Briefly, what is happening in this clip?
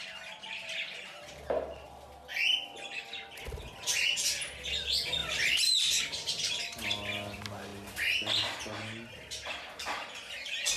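Small pet parrots (budgerigars, cockatiels and Indian ringneck parakeets) chattering with many overlapping high chirps and squawks.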